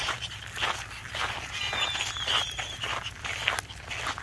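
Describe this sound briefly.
Two small dogs on leashes, a dog heard among them, over a steady run of footsteps crunching on a dirt road.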